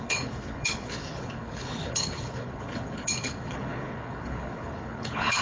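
Chopsticks and a spoon clinking against a bowl while eating: a few separate sharp clicks, spaced irregularly about a second apart.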